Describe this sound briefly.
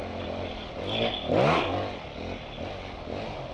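Dual-sport motorcycle engine revving up and down in repeated short bursts of throttle, with knocks and clatter from the bike over rough ground.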